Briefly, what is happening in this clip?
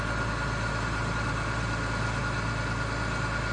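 Kubota DC-105X rice combine harvester running steadily while its unloading auger feeds grain into sacks.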